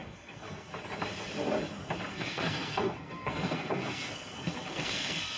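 Narrow-gauge steam locomotive moving slowly, with steam hissing and irregular clicks and knocks from the wheels and motion. The hiss swells near the end.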